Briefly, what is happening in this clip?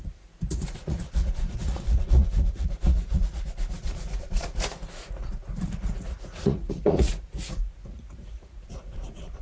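Pencil writing on notebook paper, a run of short scratching strokes.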